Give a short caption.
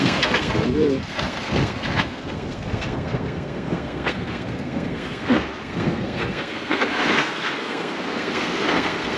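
Strong gusty wind buffeting the microphone, rising and falling in gusts, with tarps rustling and flapping in the wind in short sudden cracks.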